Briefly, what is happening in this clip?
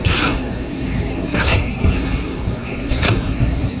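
Homemade play dough being kneaded by hand on a countertop: faint, irregular soft clicks and taps from the dough being pressed and turned, over a quiet steady hum of room tone.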